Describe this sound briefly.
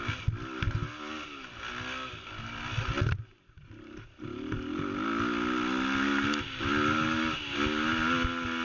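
Mini quad's small engine revving up and down under racing throttle.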